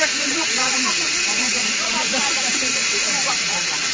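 A steady hiss with the faint chatter of several distant voices.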